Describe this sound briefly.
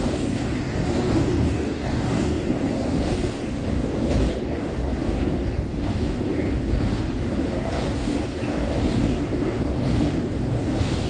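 A train running past on the rails: a steady rumble of wheels on track with a repeated clickety-clack as the wheels cross rail joints.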